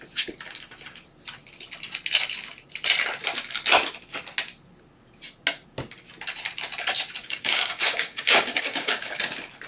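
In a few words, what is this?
foil wrapper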